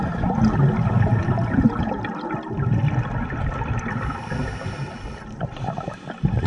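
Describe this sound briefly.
Scuba diver breathing through a regulator underwater: long rushes of exhaled bubbles, broken by a few short pauses for the inhale.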